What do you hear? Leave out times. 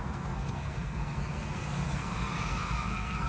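Steady low rumble of a vehicle's engine and tyres, heard from inside the cabin while driving.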